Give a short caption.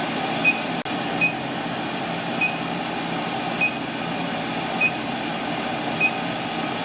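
Abrasive cloth sanding a steel bar spinning in a lathe, a loud steady rasping.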